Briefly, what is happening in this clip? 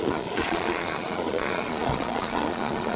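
A wheel brush scrubbing a foam-covered alloy wheel over a steady hum.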